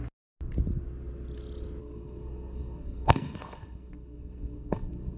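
Two sharp cracks, the first about three seconds in and the loudest, with a short ring after it, the second a thinner one near the end, over a steady low hum. A brief dropout to silence comes near the start.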